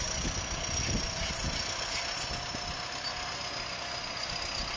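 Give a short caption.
Caterpillar D7 crawler bulldozer's diesel engine running under load while it pushes dirt.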